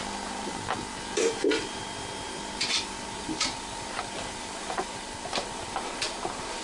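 Scattered light clicks and taps, with two stronger knocks close together about one and a half seconds in: a puppy knocking about a sandal and a plastic bottle on carpet.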